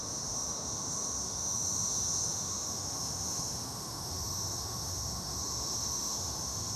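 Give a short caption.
Chorus of Brood XXIII 13-year periodical cicadas (Magicicada) singing in the trees.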